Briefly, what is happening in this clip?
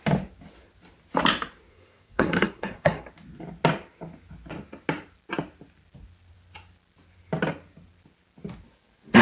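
Short scattered knocks and clicks of pine pieces being handled on the table saw top.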